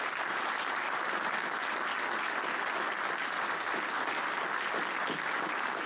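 Large audience applauding: dense, steady clapping that breaks out suddenly and holds at an even level.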